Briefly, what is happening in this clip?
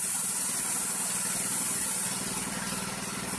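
Compressed-air paint spray gun hissing in long bursts as it sprays paint onto scooter body panels, over a steady low motor hum.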